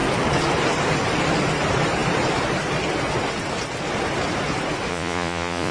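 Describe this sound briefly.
Heavy rain falling steadily on tree leaves and flooded ground, an even hiss of a downpour.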